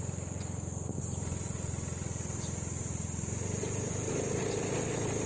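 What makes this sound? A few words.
insects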